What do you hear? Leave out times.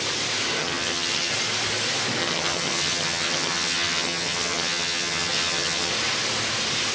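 Wood chipper running under load, a steady, dense rushing noise as wood chips are thrown out of its discharge, with a low steady hum underneath.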